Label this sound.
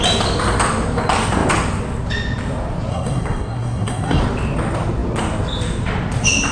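table tennis ball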